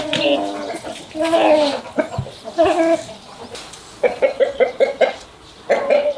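Chickens clucking: a few short drawn-out calls, then a quick run of clucks about four seconds in, and another call near the end.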